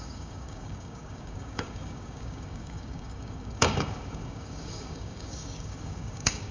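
Stainless steel pot clanking as it is lifted off an induction hob about four seconds in, with lighter knocks about two seconds in and near the end, over a faint steady hiss.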